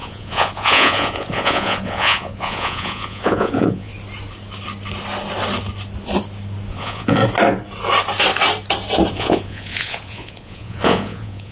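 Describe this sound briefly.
A singed trotter being scraped and rubbed clean over an aluminium basin, with irregular rasping scrapes and short knocks against the metal. A faint steady electrical hum runs underneath.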